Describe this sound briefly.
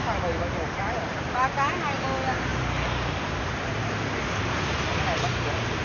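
Steady road traffic noise from motorbikes and other vehicles passing on a busy city street, with faint voices at times.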